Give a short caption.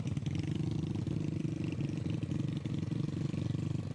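Motorcycle engine running while riding along a rough dirt track, its note easing off and picking up again several times.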